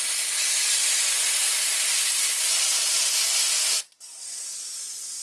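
CO2 gas hissing out of an airsoft pistol magazine around its cartridge: a loud steady hiss that cuts off sharply about three and a half seconds in, then goes on more quietly. A leak like this is a fault, not normal behaviour.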